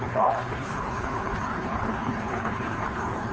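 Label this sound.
dog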